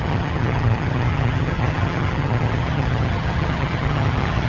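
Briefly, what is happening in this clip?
A motor vehicle's engine running steadily, a low hum over a wash of background noise.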